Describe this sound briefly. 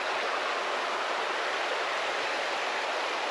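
Small waterfall and its stream running steadily: an even, unbroken rush of water.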